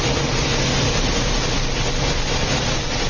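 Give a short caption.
BharatBenz 1623 bus's 230 hp diesel engine running steadily at cruising speed, heard from inside the cab together with road noise.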